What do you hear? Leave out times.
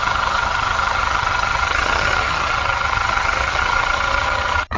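Steady engine idle with a held mid-pitched hum.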